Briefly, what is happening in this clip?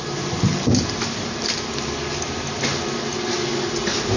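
Steady hum inside a tram car, made up of several low tones.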